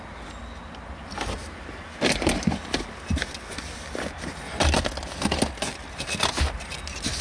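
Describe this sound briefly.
Plastic heat-shrink butt connectors and wire ends being handled and fitted, clicking and rattling now and then over a low steady hum.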